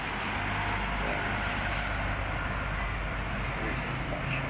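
Steady background traffic noise with a low engine hum.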